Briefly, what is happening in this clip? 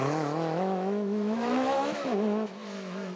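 Race car engine accelerating hard, its pitch climbing and dropping back at each gear change.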